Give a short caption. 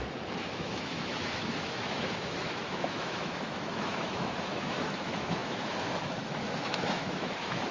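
Steady rushing, surf-like noise of wind on the microphone mixed with the churning mud pool of Yellowstone's Mud Volcano.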